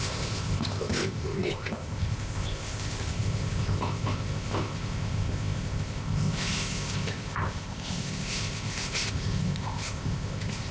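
Champon broth sizzling and simmering in a steel wok over a gas flame as tare and milk are ladled in and the noodles are stirred with chopsticks. A few sharp knocks of ladle and chopsticks against the wok ring out over a steady low hum.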